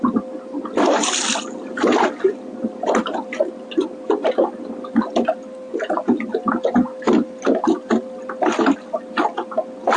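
Small waves slapping and gurgling against a boat's hull in irregular splashes, the loudest about half a second in, over a faint steady hum.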